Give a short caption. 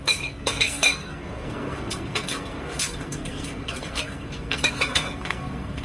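Dishes and eating utensils clinking and knocking during a meal.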